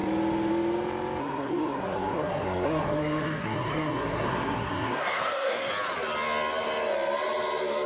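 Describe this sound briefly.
Yamaha YZR-M1 MotoGP bike's inline-four engine idling, blipped several times with quick rises and falls in revs.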